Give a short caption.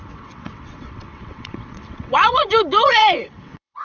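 Human voices shouting and shrieking.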